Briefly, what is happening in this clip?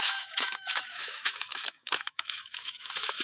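Crinkling and rustling of a plastic seed packet being handled and opened by hand.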